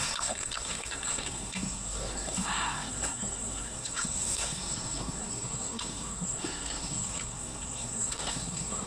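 A steady high-pitched insect trill, with scattered light clicks and knocks.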